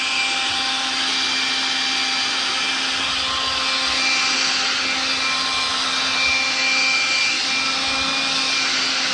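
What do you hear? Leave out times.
Stick vacuum cleaner running steadily, a constant rush of air with a high whine, as its nozzle is worked over a rug and cushions.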